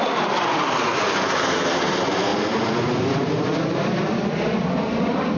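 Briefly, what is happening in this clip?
Two Boeing EA-18G Growlers with twin General Electric F414 turbofans passing overhead: a high whine that drops in pitch as the jets go by.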